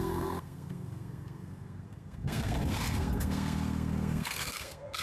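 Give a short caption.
Ice tipped from a scoop into a plastic cup, rattling and scraping.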